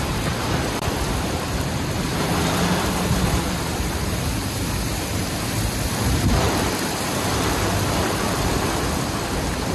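Heavy thunderstorm downpour: a steady rush of driving rain and wind, with one brief sharp thump about six seconds in.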